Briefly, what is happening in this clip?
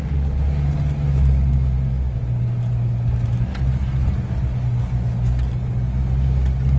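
Vehicle engine running under load, climbing a rough, steep dirt track, heard from inside the cabin; the engine note shifts up and down several times as speed changes.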